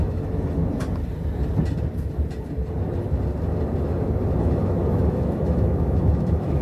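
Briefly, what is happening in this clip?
ÖBB class 1016 electric locomotive running along the track, heard inside the driver's cab: a steady low rumble of running noise.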